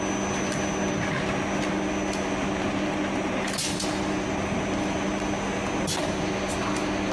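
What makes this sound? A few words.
plastic containers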